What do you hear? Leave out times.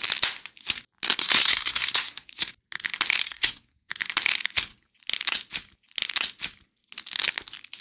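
Glossy-coated soft clay figures being squeezed and torn apart by hand: the hardened outer skin cracks and crinkles as the soft clay inside splits. It comes as a string of separate crackling bursts with short silent gaps between them.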